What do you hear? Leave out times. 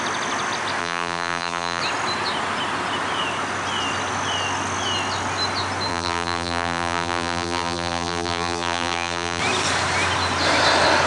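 Outdoor ambience: several small birds singing, with repeated short chirps and trills over a steady background hiss.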